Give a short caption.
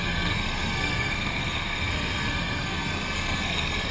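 Cabin noise of an MBB Bo 105 twin-turbine helicopter in flight.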